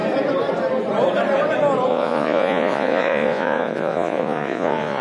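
Many men talking at once in a crowded room: a steady hubbub of overlapping conversation, with no single voice standing out.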